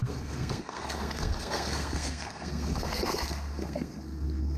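A steady low rumble with faint scattered clicks and knocks from the spinning rod and reel as a hooked fish is reeled in, with a sharper knock about a quarter second in.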